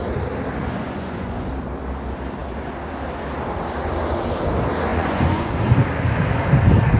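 Outdoor roadside noise of passing traffic with wind on the microphone. The hiss swells about halfway through as a vehicle goes by, and low wind rumble on the microphone grows loud near the end.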